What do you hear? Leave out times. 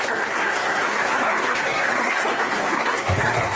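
Audience applauding.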